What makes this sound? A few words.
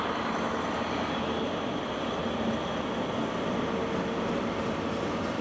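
train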